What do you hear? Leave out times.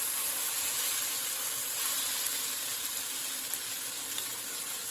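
Diced chicken sizzling in a hot wok, under the steady hiss of a handheld butane torch played over the meat for a smoky wok flavour.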